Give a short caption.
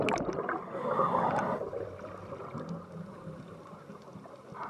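Scuba diver's exhaled air bubbling from a regulator, heard underwater.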